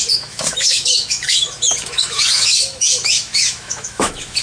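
Birds chirping in the background, with a few sharp clicks and knocks of metal parts being handled, and a dull thump near the end.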